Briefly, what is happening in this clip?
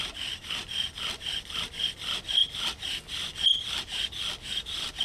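Bow drill being worked fast for a friction fire.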